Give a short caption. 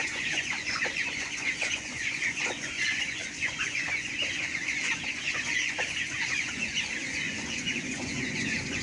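A large flock of broiler chickens in a poultry shed calling all at once, a dense, continuous chatter of many overlapping short calls.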